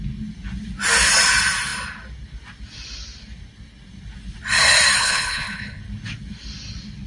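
A woman's forceful breaths out through the mouth, two sharp hissing exhales a few seconds apart, each timed to a step pushing against a resistance band, with fainter breaths in between.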